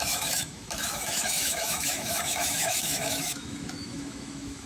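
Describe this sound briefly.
A wire whisk stirring liquid flan custard of egg, condensed milk and whipping cream in a stainless steel bowl, its wires scraping and clicking against the metal.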